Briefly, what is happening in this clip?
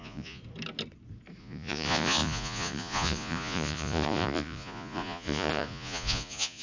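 Fishing tackle and kayak handling noises: irregular clicks and knocks from a baitcasting rod and reel being cast and reeled.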